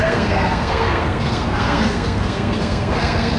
五華公園, Sanchong Dist., New Taipei City - In the park
in the Park, Woman, Birds singing, Traffic Sound
Rode NT4+Zoom H4n
Sanchong District, New Taipei City, Taiwan, 15 March 2012